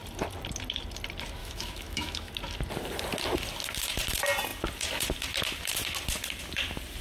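Cucumber seeds frying in hot desi ghee in a kadhai: a steady sizzle with scattered crackles. From about three and a half seconds in, rapid sharp crackles come as the seeds start to pop while they roast.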